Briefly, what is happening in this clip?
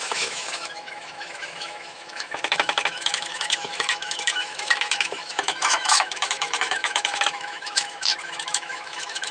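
Metal drywall knife scraping joint compound in a metal mud pan and along the wall: quick, irregular metallic scrapes and clicks in clusters.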